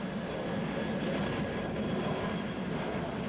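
Jet engines of a China Airlines Airbus A330 climbing out after takeoff: a loud, steady rumble that neither rises nor falls.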